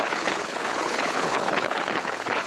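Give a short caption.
MV-22 Osprey tiltrotor descending to land in helicopter mode, its rotors and engines making a steady, dense rushing noise with a rapid crackle running through it.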